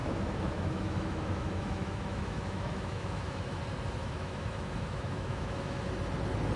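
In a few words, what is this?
excavator engine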